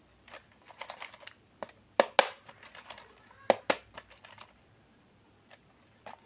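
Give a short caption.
Hard plastic pencil boxes and wrapped candies being handled: scattered sharp plastic clicks and clacks, with bursts of wrappers crinkling, in several short clusters.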